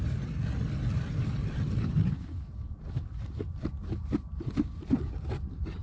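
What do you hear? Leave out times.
Ice auger drilling a hole through river ice.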